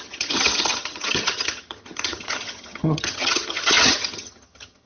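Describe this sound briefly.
Crinkling and rustling of a Sonny Angel blind-box foil wrapper as it is handled and torn open, with irregular crackles and one sharper crackle late on.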